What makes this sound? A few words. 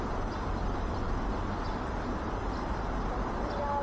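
bird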